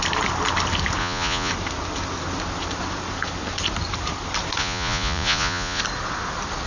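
A hooked fish being reeled in and landed in the shallows: scattered light clicks and small water splashes in two clusters, over a steady low rumble.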